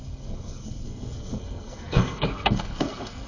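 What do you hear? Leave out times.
Car crash across an intersection, heard from inside a moving car.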